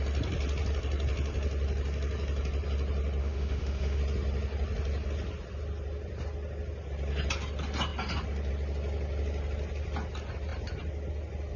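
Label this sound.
diesel engine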